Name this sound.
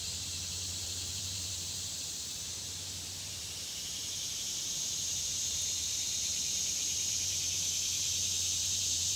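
insects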